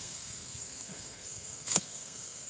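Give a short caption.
Small shovel chopping into dry dirt while a hole is dug.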